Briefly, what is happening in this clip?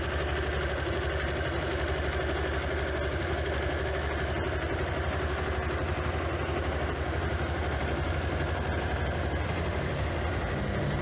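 Honda DN-01's 680 cc V-twin idling steadily while the bike stands still.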